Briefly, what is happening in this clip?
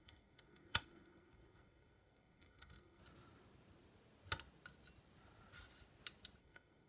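A lock pick and tension wrench working the pins of an old Eagle mailbox lock.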